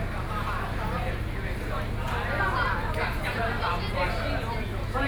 Shijian St., Changhua City - street
Students gather at noon meal streets, Binaural recordings, Zoom H4n+ Soundman OKM II
Changhua County, Taiwan